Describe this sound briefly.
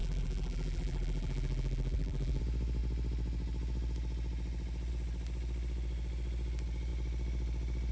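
Kawasaki Ninja 300's parallel-twin engine idling steadily through a Yoshimura exhaust.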